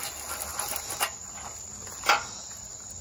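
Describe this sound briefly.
A steady high insect chirr runs underneath.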